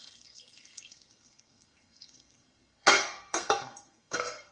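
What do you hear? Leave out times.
Okra pods dropped one at a time into an enamel frying pan of chicken, making light knocks.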